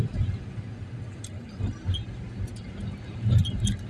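Low rumble of a moving vehicle heard from inside the cabin, with uneven bumps and a few light clicks and rattles.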